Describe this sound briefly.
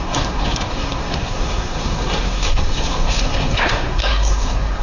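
Scattered small metal clicks and clinks of a hand tool and bolts as the bolts on the reinforcing bars of a Toyota Prius hybrid battery pack are loosened and taken out, with a handful of sharper clinks among them.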